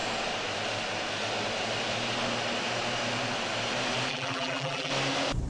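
A steady rushing noise with a faint low hum underneath, starting abruptly and cutting off abruptly about five and a half seconds in. A low rumble takes over near the end.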